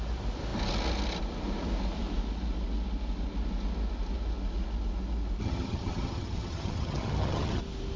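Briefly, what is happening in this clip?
Automatic car wash heard from inside the car's cabin: water jets and rotating brushes working over the body make a steady, loud rush with a deep rumble.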